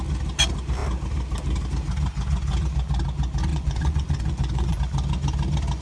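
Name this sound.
car engine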